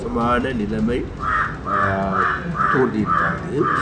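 A bird calling in a quick, even series of about seven calls, two to three a second, starting about one and a half seconds in, over a man speaking into microphones.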